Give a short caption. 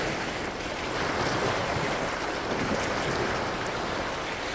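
Small Baltic Sea waves breaking at the shoreline and washing in over pebbles.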